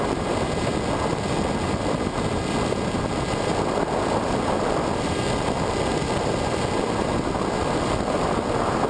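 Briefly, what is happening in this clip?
Wind rushing over the onboard camera of a Multiplex EasyStar RC glider in flight, with the thin, steady whine of its electric motor and pusher propeller underneath.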